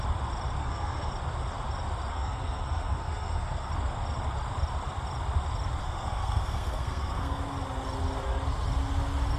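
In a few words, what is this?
RC airplane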